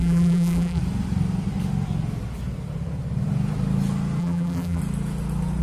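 A motor vehicle engine running nearby, a low hum that swells and fades twice, with a few faint table tennis ball clicks.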